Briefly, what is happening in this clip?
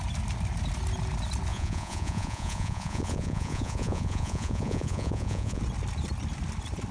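Walking chair's Theo Jansen leg linkages clattering and knocking against the hard ground as its motors drive it along, over a steady low rumble.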